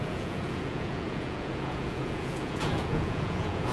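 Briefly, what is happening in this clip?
Kinkisharyo P3010 light rail train running with a steady rumble and a low hum, with a few sharp clicks.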